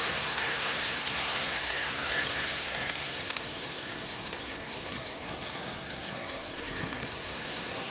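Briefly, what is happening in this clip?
Model trains running on the layout's track: a steady rolling rattle of small wheels on rail.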